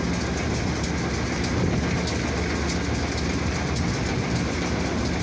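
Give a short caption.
Freight train of oil tank wagons rolling past as it pulls away from a brief station stop.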